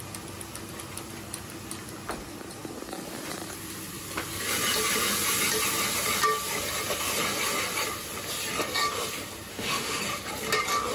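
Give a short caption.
A few faint clinks of a wire whisk in a steel bowl of gram-flour batter.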